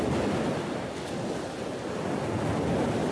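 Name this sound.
noise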